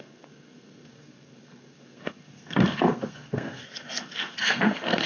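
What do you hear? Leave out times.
Paper rustling and crackling as the pages of a paperback book are handled and turned.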